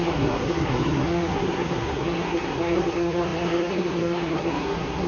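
Red Tokyo Metro Marunouchi Line train creeping slowly along the platform, giving a steady hum with two constant tones over the general station noise.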